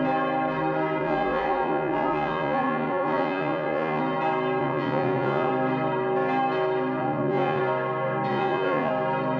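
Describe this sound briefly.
Church bells from a four-bell peal cast by Perner, tuned C, E-flat, G and B-flat, ringing together. The strikes overlap continuously, so the sound stays loud and dense, with the bells' hum sustained underneath.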